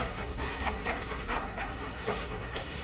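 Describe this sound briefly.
Large dog panting, a quick run of short breaths.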